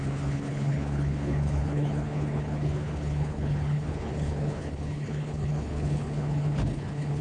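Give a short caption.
Car engine running steadily at idle.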